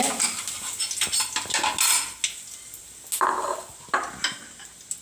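A metal spoon clinking and scraping against an aluminium kadai: irregular knocks and scrapes, some with a short metallic ring, the loudest about one and a half seconds in, thinning out near the end.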